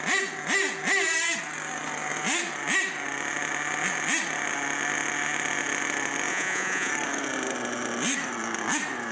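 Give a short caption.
HPI Savage X 4.6 RC monster truck's small two-stroke nitro engine, revved in many quick blips with a few steadier stretches in between.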